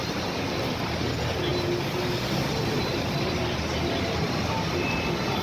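Steady traffic noise of a busy city square: cars and taxis moving slowly, with a low general hubbub from the crowd.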